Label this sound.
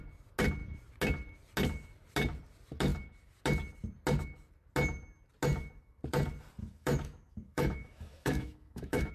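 hatchet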